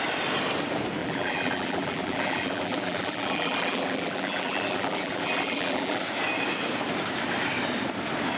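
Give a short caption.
Norfolk Southern intermodal freight train's loaded well cars rolling past close by: a loud, steady rumble of steel wheels on rail, with repeated clacks over rail joints and brief wheel squeals.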